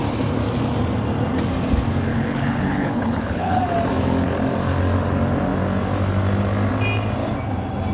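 Street traffic: a steady rumble of vehicle engines, with a brief short chirp about three and a half seconds in.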